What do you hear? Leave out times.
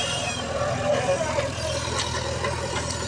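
JCB 3DX backhoe loader's diesel engine running steadily while the front bucket tips soil into a trolley.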